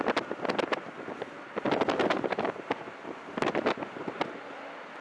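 Wind buffeting the camcorder microphone in irregular gusts and thumps. Beneath it is the steady hum of a Boeing 767-300's jet engines at low taxi power.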